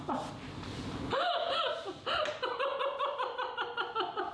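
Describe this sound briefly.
Two women laughing hard in quick, hiccuping pulses.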